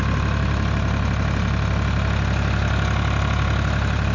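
Ford 2810 tractor's engine running steadily under load, heard from the driver's seat as it pushes snow with a front-mounted plow.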